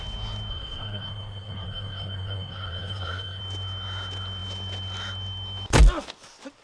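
A steady high-pitched ringing tone over a low steady hum, a sound-design effect, cut off suddenly about six seconds in by a loud thump, with another sharp hit near the end.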